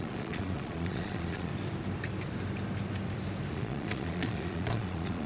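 Plastic wrap crinkling faintly as a hand presses and rubs it down onto wet watercolor paper, with scattered light ticks and one sharper tap near the end, over a steady low hum.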